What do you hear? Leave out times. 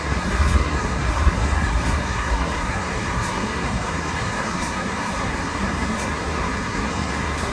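Car cabin noise while driving.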